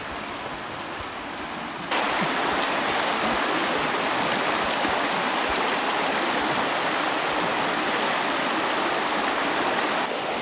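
Flowing stream water as an even rushing hiss, starting abruptly about two seconds in and dropping away near the end. Before it, only faint outdoor background with a steady high thin tone.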